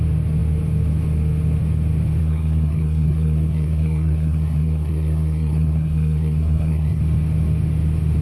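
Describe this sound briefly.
A tractor engine runs at a steady speed, heard from inside its cab as a constant low drone with no changes.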